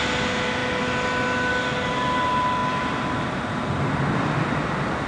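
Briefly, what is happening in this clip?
Machinery of a CNC plasma cutting line running.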